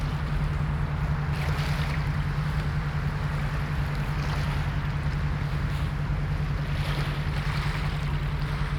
Richmond Terrace, Staten Island
waves, ships, binaural recording
NY, USA, 12 January